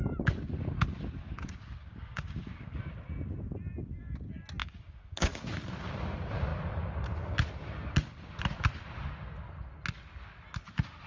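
A Civil War–era field cannon fires once about five seconds in, the loudest boom. Scattered sharper shots from reenactors' guns crack before and after it.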